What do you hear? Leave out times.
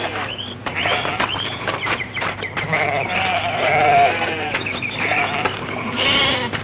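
A flock of sheep bleating, many calls of different pitch overlapping one another, over a low steady hum.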